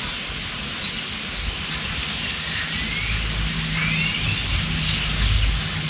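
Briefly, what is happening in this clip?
Forest ambience with several wild birds singing: short chirps and quick rising whistles come and go throughout, over a steady high hiss.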